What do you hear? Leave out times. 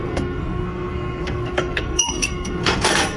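Scattered metal clicks and knocks of a hand tool working the spindle of a Haas desktop mill as its cutter is changed by hand, over a steady hum.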